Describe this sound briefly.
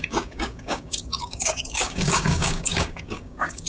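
Crunching and chewing of Kwasak Chip sour onion potato chips: sharp crisp cracks in irregular clusters, with softer chewing in between.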